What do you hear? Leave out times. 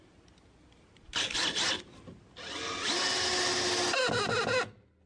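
Cordless drill driving screws into wooden boards in several separate bursts, the motor whining up and winding down with each.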